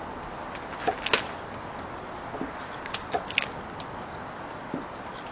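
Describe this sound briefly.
Oak wood fire crackling: sharp, irregular pops and snaps over a steady low hiss.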